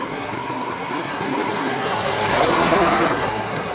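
Motorcycle on the move: rushing wind and road noise over the rider's camera microphone with a low engine hum underneath, the rush swelling and easing off around the third second.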